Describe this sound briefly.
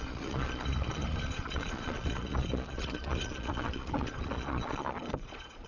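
Specialized Turbo Levo e-mountain bike clattering and rattling over rough trail on a descent, with a steady rumble of tyres and wind.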